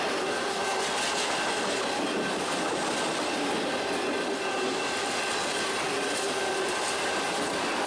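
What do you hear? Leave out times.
Autorack freight cars of a long CSX manifest train rolling past close by: a steady clatter of steel wheels on jointed rail, with a thin, steady high squeal from the wheels running through it.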